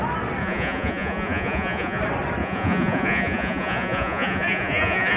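A basketball dribbled on a hardwood gym floor, with one heavier bounce about two and a half seconds in, over a steady noise of crowd voices in the hall. Sneakers squeak on the court in short high chirps in the last two seconds.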